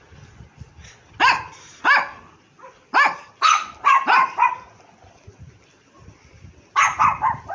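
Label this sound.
dog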